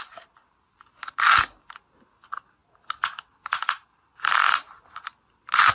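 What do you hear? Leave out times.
Retractable tape measure being worked.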